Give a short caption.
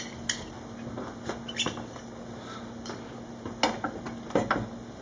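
Scattered small clicks and knocks of glasses, a bottle and dishes being handled on a table, over a faint steady low hum.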